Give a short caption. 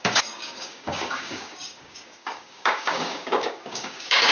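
Plates and cutlery clinking and clattering as a table is laid: a run of separate sharp knocks and clinks.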